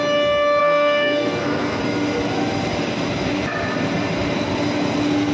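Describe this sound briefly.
Changfeng CF-MASTERT2-16 five-axis CNC router's spindle carving a curved wooden chair part: a steady machine whine over the noise of cutting.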